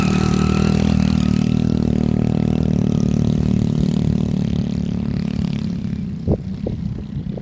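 Tractor engine running with a steady whine above it, fading as the tractor pulls away with its straw baler. Wind buffets the microphone in gusts near the end.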